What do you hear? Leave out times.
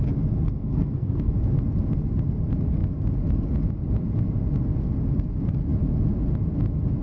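Cabin noise inside a Boeing 737-800 taxiing: its CFM56 engines running at low power and the airframe rolling on the ground make a steady low rumble, with faint light clicks throughout.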